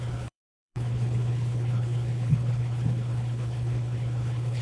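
Steady low hum with a faint hiss behind it: the background noise of the recording setup. It cuts out to dead silence for about half a second near the start, then carries on unchanged.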